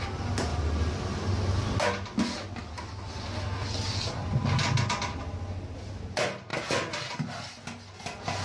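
Irregular knocks and clatter of kitchen utensils during large-batch biryani cooking, over a low steady hum.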